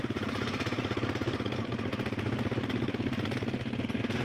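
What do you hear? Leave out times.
Small motorcycle engine running steadily at riding speed, heard close up from on the bike.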